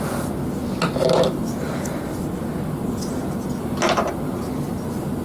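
Hard plastic clicks and knocks of toy parts being handled as the tank treads are pulled off a Transformers Spark Armor tank: a short cluster of clicks about a second in and a single click about four seconds in.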